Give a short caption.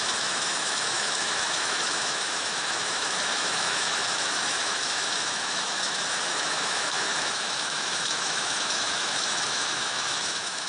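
Heavy rain falling in a steady downpour, a dense even hiss.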